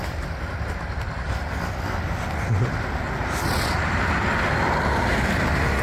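Yamaha QT50 moped's 49cc two-stroke single-cylinder engine running as it is ridden at a distance, growing louder as it comes back toward the listener, with its engine tone standing out near the end. A brief thump about two and a half seconds in.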